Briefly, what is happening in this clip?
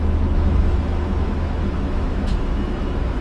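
Osaka Monorail train running along its elevated concrete guideway, heard from inside the front cab: a steady low rumble from the rubber-tyred car and its motors.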